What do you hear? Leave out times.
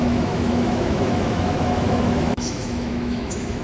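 A KTX-Sancheon high-speed trainset standing at the platform, its onboard equipment giving a steady hum with a low tone that comes and goes.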